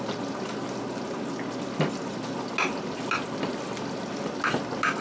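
Metal tongs and a fork clinking against a ceramic plate while pulling apart a tender cooked pork roast: about five sharp clicks in the second half, over a steady faint hiss.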